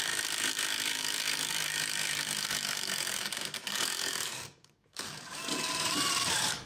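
DeWalt cordless impact driver hammering as it turns the forcing screw of a crankcase splitter, driving the two-stroke engine's crankcase halves apart. It runs steadily for about three and a half seconds, stops, then runs again briefly with a rising whine. A few knocks near the end come as the freed case half is handled.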